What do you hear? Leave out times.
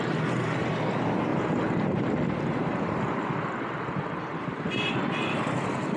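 Road traffic heard from a moving vehicle.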